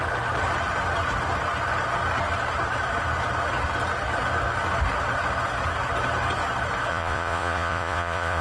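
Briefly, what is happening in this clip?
Niche Zero conical burr coffee grinder running steadily as it grinds a single dose of espresso beans.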